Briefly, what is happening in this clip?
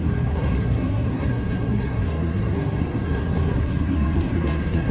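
Flatcars of a loaded military freight train rolling past: a steady rumble of steel wheels on rail, with a faint steady high-pitched tone over it.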